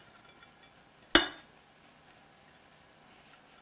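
A single sharp clink of kitchenware, with a brief ring, just over a second in, as pilaf is worked out of a skillet onto a ceramic serving platter.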